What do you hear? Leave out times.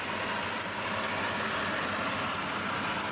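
A '102' rice combine harvester running steadily as it cuts and threshes rice: a loud, even machine noise from the engine and threshing works.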